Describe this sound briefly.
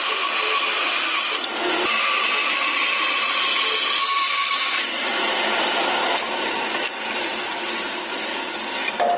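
Bandsaw cutting a circle out of a wooden board: the blade hisses steadily through the wood in two long stretches.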